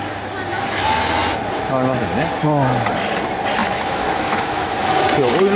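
Garment factory background of running sewing machines: a steady machine hum, with short bits of talk and a laugh in the middle and again near the end.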